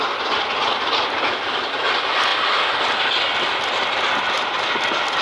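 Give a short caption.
An LNER A4 Pacific, a three-cylinder steam locomotive, passes at speed under steam, and its train of coaches follows with a steady rush and rapid clicking of wheels on the rails.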